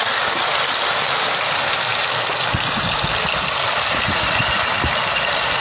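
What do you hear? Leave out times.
Small parrot fish pieces shallow-frying in hot oil in a heavy black pan: a steady sizzle with scattered small pops and crackles.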